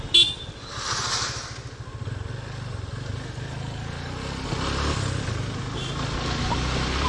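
Motorcycle engine running at low road speed on a rough dirt road, getting a little louder over the last few seconds. A short high-pitched chirp comes about half a second in.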